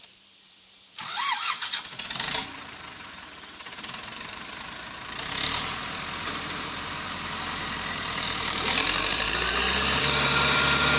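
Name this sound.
tractor engine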